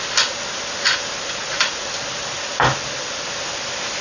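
Small ticks and clicks of metal parts being handled while a bolt is started by hand into an Emco Unimat SL jigsaw attachment's mounting: three faint ticks in the first two seconds, then one sharper knock near three seconds in.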